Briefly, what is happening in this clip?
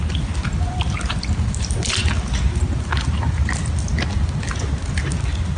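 Footsteps crunching and scuffing over grit and rubble on a wet concrete floor: scattered small crackles and clicks, with a few sharper ones, over a steady low rumble.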